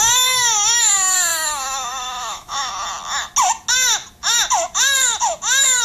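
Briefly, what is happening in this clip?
A baby crying.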